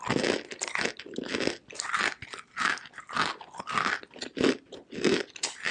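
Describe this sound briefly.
Dry chunks of edible clay being bitten and chewed close to the microphone: runs of crisp, sharp crunches with a couple of short pauses.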